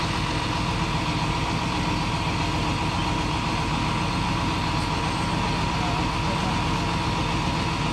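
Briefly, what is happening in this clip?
Engine of a truck-mounted crane idling steadily.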